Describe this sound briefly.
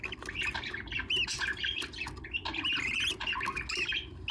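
Lovebird chicks in a wooden nest box squawking in rapid, near-continuous chatter of short calls.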